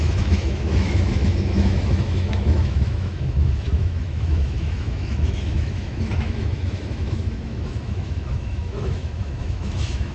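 Union Pacific coal train's steel-wheeled coal gondola cars rolling past close by: a steady, loud, low rumble of wheels on rail.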